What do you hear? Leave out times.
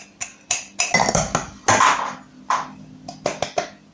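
Sugar being tapped and shaken out of a drinking glass into a mixing bowl: an irregular run of sharp clicks and taps.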